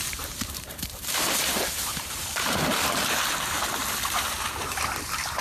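A black Labrador and a border collie jumping into a shallow creek after a thrown stick: two loud splashes about a second and a half apart, the second the louder, then sloshing as the dogs wade out and scramble up the far bank.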